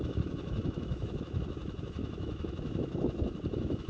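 Boat's outboard motor running steadily, a continuous rough low rumble.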